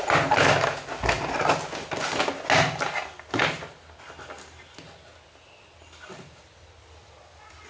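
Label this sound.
tool handling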